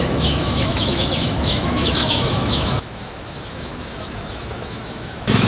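Small birds chirping, then a single bird repeating a short, high, falling chirp about twice a second. Louder outdoor noise comes in near the end.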